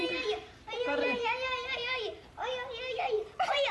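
Children's high-pitched voices in play, shouting and squealing without clear words, ending in a sharp falling squeal just before the end.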